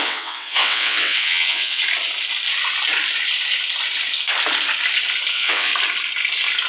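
Chicken pieces sizzling in hot oil in a steel karahi, a steady frying hiss, with a few sharp clinks of a metal slotted spoon against the pan as the pieces are lifted out.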